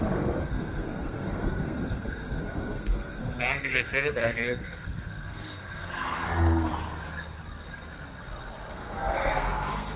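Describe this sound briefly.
Wind buffeting the microphone of a handlebar-mounted action camera, with road and tyre noise from a bicycle riding along.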